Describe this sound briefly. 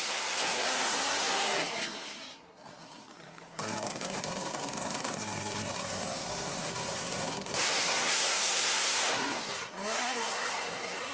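Pro Modified doorslammer drag car's engine at full throttle, loud and rough, its pitch falling away as the car pulls off down the strip.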